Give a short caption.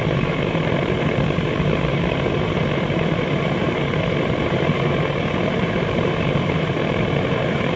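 Steady, unbroken roaring hiss, as of a gas burner heating a homemade oxalic-acid vaporizer set in the hive entrance while it sublimates the acid into vapour.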